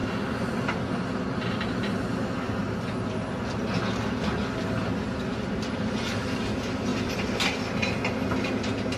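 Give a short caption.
Diesel engine of a demolition excavator running steadily while its grab handles rubble and scrap.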